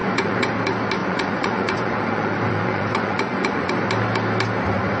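Pulsed laser welder firing, a sharp click with each laser pulse at about four to five a second, over the machine's steady hum, as two small metal tubes are welded together.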